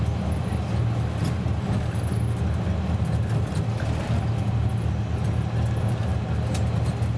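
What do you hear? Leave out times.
Karosa C954E intercity bus driving, heard from inside at the front: a steady low engine and road drone, with a few faint clicks and rattles.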